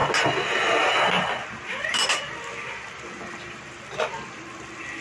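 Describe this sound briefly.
Kitchenware clinking.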